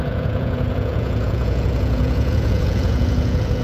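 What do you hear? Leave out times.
Two Class 50 diesel locomotives with English Electric 16-cylinder engines under power as they pull away, a deep engine rumble with a steady whine.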